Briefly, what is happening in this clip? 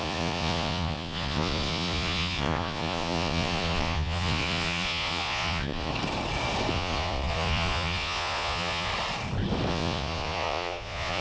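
Rushing noise of skiing downhill.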